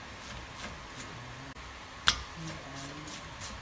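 Brake caliper and its metal fittings being handled at the wheel hub: one sharp metallic clank about two seconds in, amid faint light clicks.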